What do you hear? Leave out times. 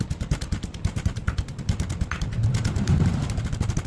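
Chalk pieces crushed with a stone pestle in a stone mortar.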